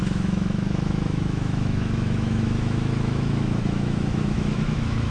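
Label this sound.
scooter engine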